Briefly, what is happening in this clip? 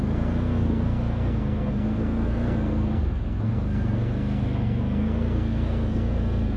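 Can-Am Outlander XMR 850 ATV's V-twin engine running while being ridden, its pitch rising and falling again and again with the throttle.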